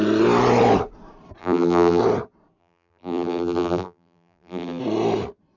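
A large animal calling four times in a row: rough, pitched calls about a second long each, with short silent gaps between them.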